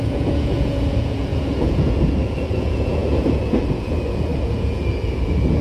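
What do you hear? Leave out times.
Tokyu 8500 series electric train running: a steady rumble with wheel clicks over rail joints, and a traction-motor whine that falls slowly and steadily in pitch as the train slows.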